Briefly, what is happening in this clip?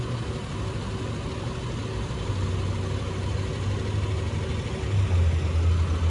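Truck engine running.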